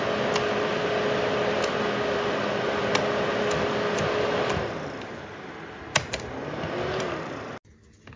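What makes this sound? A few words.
space heater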